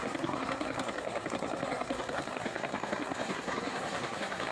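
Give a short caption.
Firefighting helicopter with a slung water bucket.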